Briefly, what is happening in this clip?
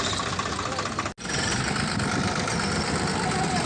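Swaraj 744 FE tractor's three-cylinder diesel engine running at low speed as the tractor drives slowly, with a steady, rapid diesel beat.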